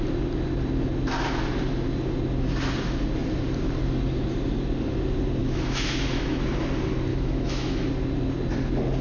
Esch-sur-Alzette, main station, Wednesday morning, entrance hall ambience
(Sony PCM D50, Primo EM172)